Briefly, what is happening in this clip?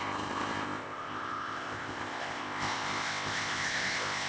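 Sport quad engines revving hard as several ATVs climb a steep dirt hill one after another, the pitch rising and falling with the throttle throughout.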